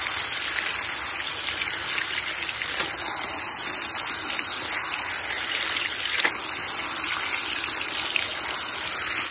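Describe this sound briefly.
Garden hose spray nozzle running steadily, the water splashing onto a wet cotton onesie and into a shallow plastic tub while the excess dye is rinsed out.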